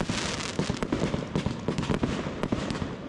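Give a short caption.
Fireworks display: aerial shells bursting in quick volleys, with crackling between the bangs.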